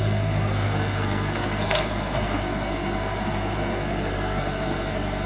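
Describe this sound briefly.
Komatsu PC75 mini excavator's diesel engine running steadily, swelling and easing as the machine works its boom and bucket. Through it come short clicks and knocks from the bucket and tracks working in dirt.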